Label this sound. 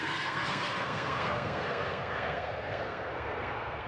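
jet airliner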